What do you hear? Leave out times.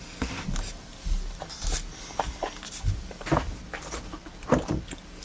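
Table-top handling noises while tasting soda: irregular soft knocks and clicks of plastic cups being picked up and set down, with sips and a pen writing on paper.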